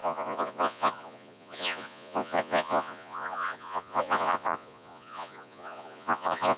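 A mixed flock of domestic geese and ducks calling in short, irregular honks and quacks as they feed.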